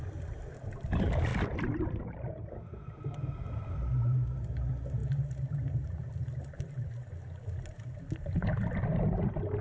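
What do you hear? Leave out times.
Underwater bubbling and rushing water heard through a submerged camera.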